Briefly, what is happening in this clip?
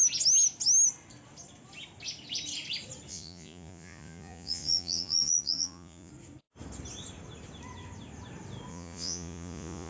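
Female kolibri wulung, a sunbird, calling.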